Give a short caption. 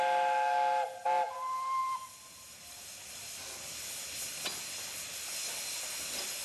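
Steam locomotives hissing steadily.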